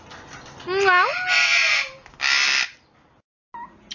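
Male eclectus parrot calling: a rising pitched note about a second in, followed by two loud, harsh squawks.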